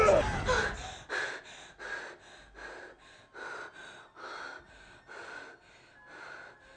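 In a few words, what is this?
woman breathing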